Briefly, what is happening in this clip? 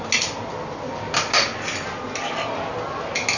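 Metal ice cream scoop clinking and scraping against a glass mixing bowl while portioning cake batter.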